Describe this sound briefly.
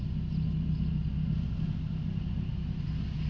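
Dodge Ram SRT-10's V10 engine idling, heard from inside the cab as a steady low rumble.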